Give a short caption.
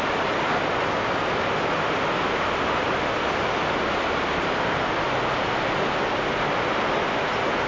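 Heavy rain pouring steadily.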